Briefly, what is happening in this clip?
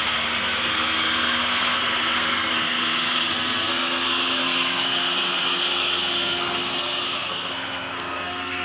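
Dewan Foton 550 tractor's diesel engine running hard under heavy load, hauling a trolley loaded with mud.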